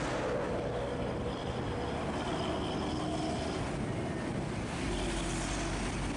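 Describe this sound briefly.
Heavy diesel trucks and road traffic passing on a highway: engines running under load with steady tyre and road noise.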